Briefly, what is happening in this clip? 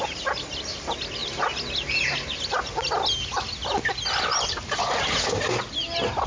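A flock of chickens feeding: hens clucking steadily and chicks making many short, high peeps, with a few sharp knocks.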